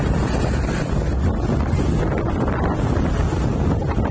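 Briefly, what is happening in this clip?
Steady wind rumble buffeting the microphone of a vehicle driving along a rough road, with engine and tyre noise underneath.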